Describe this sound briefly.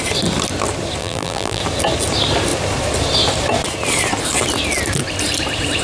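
Scattered light clicks and taps at irregular intervals, with faint chirps in the background.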